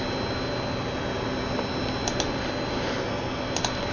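Computer mouse clicking: two pairs of quick clicks, about two seconds in and again near the end, over a faint steady hum.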